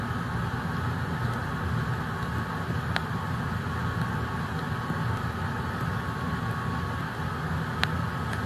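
Steady background rumble and hiss with a faint hum, like a machine or ventilation running, and two faint clicks, one about two and a half seconds in and one about seven and a half seconds in.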